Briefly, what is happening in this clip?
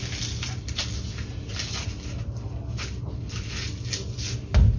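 Butcher's knife cutting and pulling at a hanging veal leg: irregular short scrapes and clicks of blade and meat handling. Underneath runs a steady low hum from the cold room's refrigeration.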